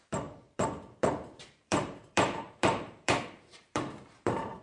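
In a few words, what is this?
hammer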